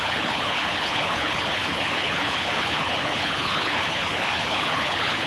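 Steady rush of flowing river water, with a few faint, thin high bird chirps scattered through it.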